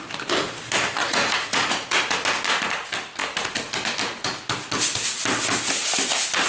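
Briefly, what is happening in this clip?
Bread dough being worked by hand: quick, irregular knocks, slaps and rubbing with no steady rhythm.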